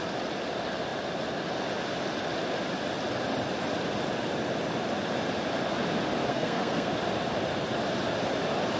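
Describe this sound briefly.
Ocean surf.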